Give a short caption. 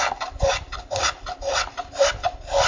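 Hand tools rasping and shaving the edge of a cherry wood disc.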